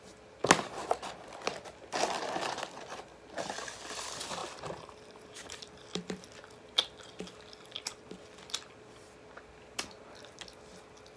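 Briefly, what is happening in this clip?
A person chewing and biting crunchy fried chicken close to the microphone.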